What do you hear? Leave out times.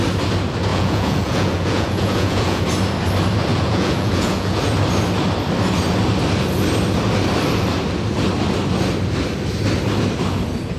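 Passenger train crossing a steel truss railway bridge, its wheels clattering and rumbling steadily.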